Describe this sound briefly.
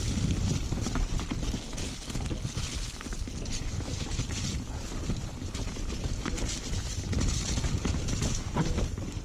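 Wind rushing over the camera microphone as a mountain bike rolls fast down a muddy trail, with tyre and bike rattle and a few sharp knocks from bumps.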